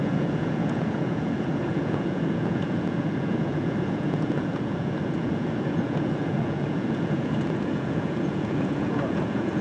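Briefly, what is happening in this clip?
Steady cabin noise inside a Boeing 777-200 on approach with flaps extended: an even rumble of engines and airflow through the fuselage, with faint steady tones above it.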